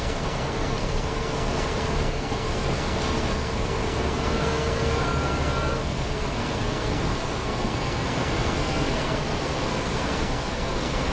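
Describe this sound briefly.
Inside a New Flyer Xcelsior XD40 city bus on the move: a steady drone from its rear-mounted Cummins ISL9 diesel, mixed with road and ventilation noise.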